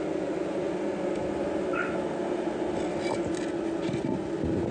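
Honeybees humming steadily in an opened nucleus hive, with a few light knocks from handling the hive's wood and foam about three to four seconds in.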